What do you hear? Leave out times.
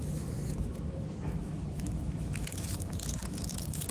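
Scarlet macaw's beak crunching and tearing at a thin clear plastic strip. There are scattered soft clicks.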